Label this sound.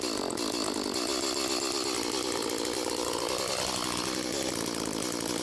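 chainsaw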